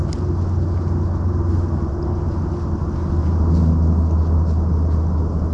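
Low, steady drone of a distant engine, its pitch shifting slightly about halfway through.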